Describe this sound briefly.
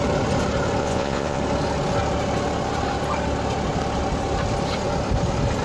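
John Deere 5075E tractor's CRDi diesel engine running steadily under load while pulling a three-furrow mouldboard plough through dry soil, with a few sharp knocks. It grows gradually fainter as the tractor moves away.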